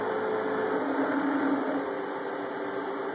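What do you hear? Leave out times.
Stepper motors of a homebuilt SeeMeCNC 3D printer running a test print.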